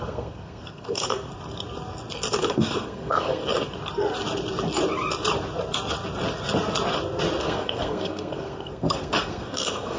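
Wavy potato chips being bitten and chewed close to the microphone: many small crisp crunches, starting about a second in.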